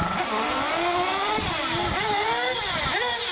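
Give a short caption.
Small nitro engine of a Team Associated SC8 1/8-scale short-course R/C truck revving up and down under throttle.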